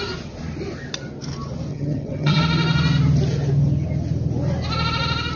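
Goat bleating: three short quavering bleats, about two and a half seconds apart.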